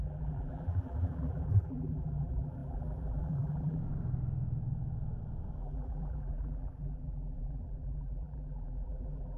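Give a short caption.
Car driving on city streets: steady engine and tyre rumble.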